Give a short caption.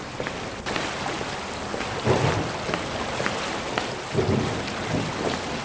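Rain falling steadily.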